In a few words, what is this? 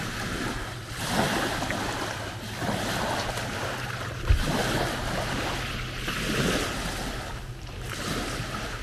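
waves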